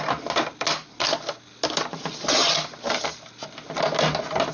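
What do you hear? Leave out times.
Sliding-blade paper trimmer cutting designer paper: a run of clicks and taps as the paper and the trimmer's cutting head are handled, and a couple of short scraping swipes as the blade carriage runs along the rail through the paper.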